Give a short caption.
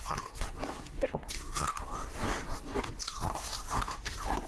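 Close-miked crunching and chewing of mouthfuls of crushed ice, crisp crunches following one another without pause.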